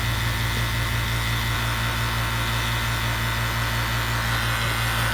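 CPS VPC2SU 115-volt HVAC vacuum pump running with a steady electric hum while pulling a deep vacuum, with the gauge reading around 300 microns.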